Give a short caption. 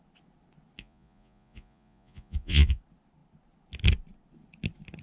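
Small parts of a baitcasting reel clicking, tapping and scraping against each other as the drag washers and main gear are fitted onto the gear shaft by hand.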